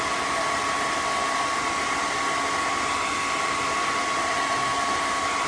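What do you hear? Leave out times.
Handheld blow dryer running steadily: a rush of blown air with a steady high whine from its motor.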